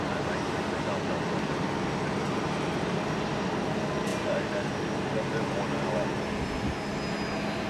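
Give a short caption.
Jet airliner engines running at taxi power.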